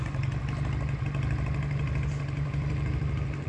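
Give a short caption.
Hunter Outlaw 400 (Regal Raptor Spyder 350) cruiser motorcycle running on its standard exhaust, idling steadily.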